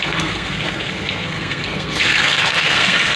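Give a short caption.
Marinated pork loin slices sizzling in hot shallow oil in a nonstick frying pan.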